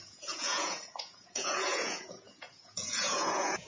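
Metal spoon stirring and scraping thick onion-tomato gravy around a metal kadai in uneven strokes, with a few sharp clinks against the pan; the noise stops abruptly near the end.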